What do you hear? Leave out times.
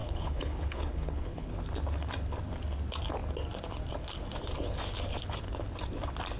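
Close-miked crunching and chewing of fried wonton (pangsit goreng): many sharp, irregular crunches as the crisp skins are bitten and chewed.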